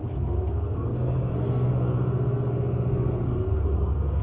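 2019 New Flyer Xcelsior transit bus pulling away and accelerating, heard from inside the cabin. Its drivetrain note steps up at the start, then a whine rises over the first couple of seconds and holds steady.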